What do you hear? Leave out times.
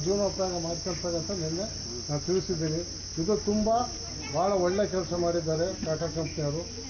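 Steady, high-pitched chirring of insects, typical of crickets, running without a break under a man's speech.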